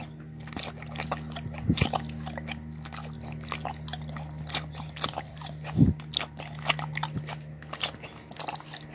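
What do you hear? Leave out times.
Dog eating from a plastic tub, with wet chewing, smacking and licking in quick, irregular clicks, over a steady low hum.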